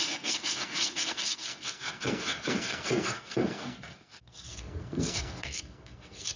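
Rapid, regular rubbing strokes on a hard surface, about five a second, thinning out to a few spaced strokes after about four seconds.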